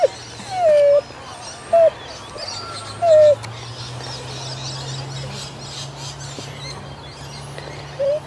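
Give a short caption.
A dog whining in short, high-pitched whimpers, repeated a dozen or so times with gaps between, over faint bird chirps and a low steady hum.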